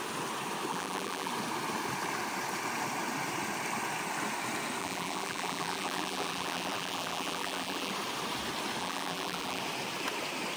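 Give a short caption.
Shallow stream running over stones.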